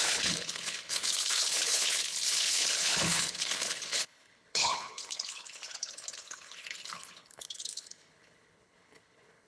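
Plastic bag crinkling as raw chicken thighs are tipped out of it into a stainless-steel bowl, with two dull thuds. From about four and a half seconds in, whey poured from a bottle splashes over the chicken, fading out before the end.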